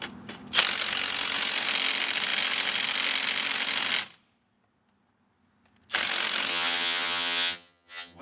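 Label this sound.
impact wrench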